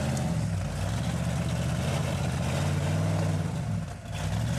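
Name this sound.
engine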